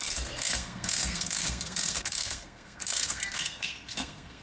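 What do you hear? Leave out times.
Ratcheting wrench clicking in short, irregular strokes as the threaded rods of a coil spring compressor are backed off to release the spring onto a strut.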